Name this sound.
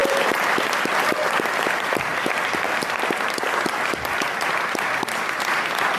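applause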